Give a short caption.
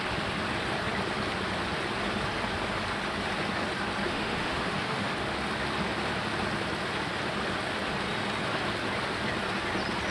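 Small spring-fed waterfall pouring out of a cave mouth and splashing over rocks into a pool: a steady, unbroken rush of water.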